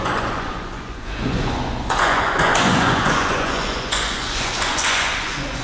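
A table tennis ball ticking in a few scattered bounces, about five over six seconds, each with a short echo.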